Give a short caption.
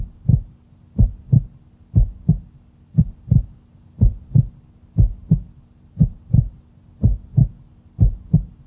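A slow heartbeat.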